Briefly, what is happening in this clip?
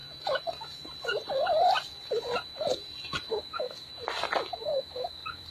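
Two partridges giving soft, short chirping and squeaking calls in quick, irregular succession.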